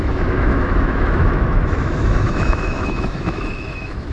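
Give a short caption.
Dualtron Thunder electric scooter ride.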